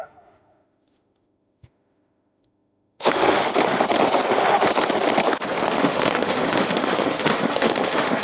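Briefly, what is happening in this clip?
9 mm pistols firing in rapid, overlapping shots from several shooters at once.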